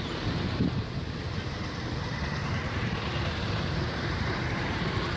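A column of vintage military vehicles driving past with their engines running: open-top GAZ-69 jeeps and sidecar motorcycles, a steady low rumble with a short low thump or two near the start.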